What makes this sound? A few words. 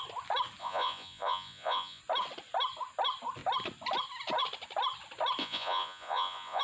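waterhen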